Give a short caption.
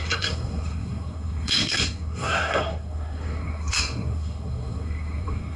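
Guitar parts and small hardware being handled and set down on a workbench.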